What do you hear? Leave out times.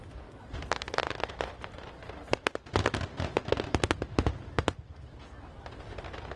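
Fireworks display: aerial shells bursting in quick clusters of sharp bangs and crackles over a low rumble.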